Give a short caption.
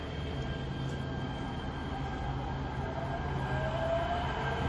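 Los Angeles Metro electric light-rail train at an elevated platform.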